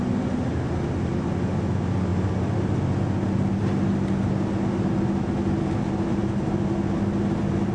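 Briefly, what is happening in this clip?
City route bus cruising, heard from inside the passenger cabin.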